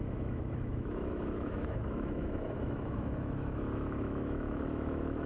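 A dual sport motorcycle's single-cylinder engine running steadily while riding along a sandy wash, its pitch rising and falling a little with the throttle.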